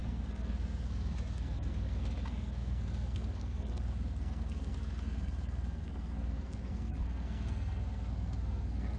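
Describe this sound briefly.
Small Yamaha outboard motor running steadily at low throttle, pushing a small boat.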